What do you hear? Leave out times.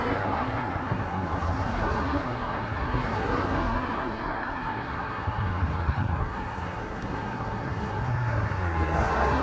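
Street traffic: car engines running and vehicles driving past over steady road noise.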